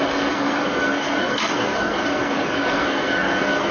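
WAP-7 electric locomotive approaching at low speed: a steady running noise with a faint steady whine. A sharp click stands out about one and a half seconds in, and a smaller one comes near the end.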